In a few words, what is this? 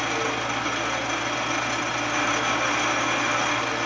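lathe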